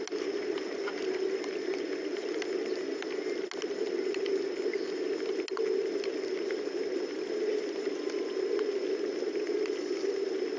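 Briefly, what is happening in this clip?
Steady rush of rain and river water around a small fishing boat, with scattered sharp ticks of raindrops.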